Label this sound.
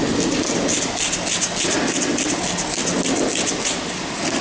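fingernail scratching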